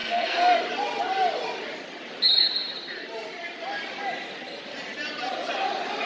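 Spectators talking and calling out over one another, several voices at once, with a brief high squeak about two seconds in.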